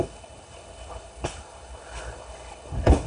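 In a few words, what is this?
splitting maul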